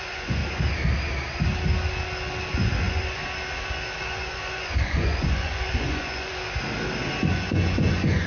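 Electric power tool motor running with a high whine that sags in pitch twice as it takes load, then is switched off and winds down just before the end. Irregular low knocks sound underneath.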